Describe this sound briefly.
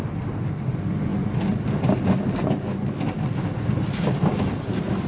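A small steel roller coaster's train running along its track, heard from on board: a steady, loud wheel rumble with constant clatter and rattling.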